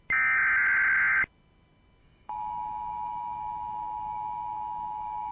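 Emergency Alert System broadcast: a harsh burst of SAME header data lasting about a second, then after a one-second pause the steady two-tone EAS attention signal begins and holds.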